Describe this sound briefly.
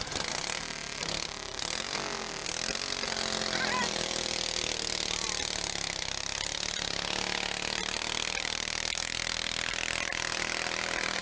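Pulling garden tractor's engine running at full throttle as it drags a weight-transfer sled down the track.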